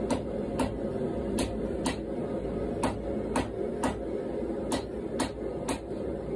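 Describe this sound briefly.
Hand forging.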